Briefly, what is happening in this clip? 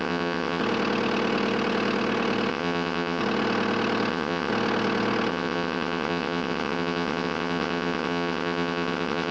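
Cat 259D compact track loader's Cat C3.3B diesel engine catching and starting right after a fuel filter change and priming.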